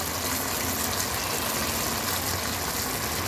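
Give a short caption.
Chicken feet adobo simmering in its soy-vinegar sauce in a pan: a quiet, steady bubbling hiss.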